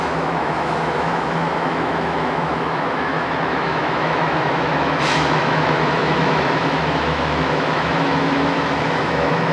Soundscapes > Urban
A garbage truck arrives to collect the refuse from a large dumpster and then leaves.
garbage, ambience, field-recording, noise, city, traffic, dumpster, urban